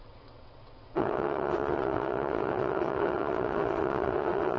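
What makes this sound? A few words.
car crash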